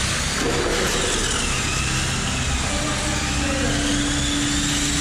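Radio-controlled Tamiya cars racing on concrete, their electric motors whining up and down in pitch as they speed up and slow down, over a steady low rumble. A steady hum joins about three seconds in.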